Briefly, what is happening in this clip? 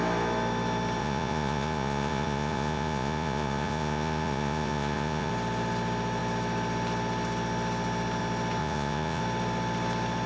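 Long-edge helical milling cutter with indexable inserts taking a deep side cut in a tool-steel block on a CNC milling machine: a steady machine drone of many fixed tones that holds unchanged throughout.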